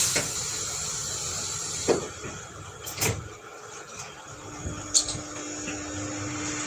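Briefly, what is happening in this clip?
Inside a New Shuttle 1050-series rubber-tyred people-mover car standing at a station.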